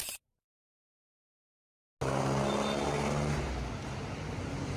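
A brief burst of noise, then silence, then about two seconds in, night-time city street noise cuts in suddenly, with a steady low engine hum.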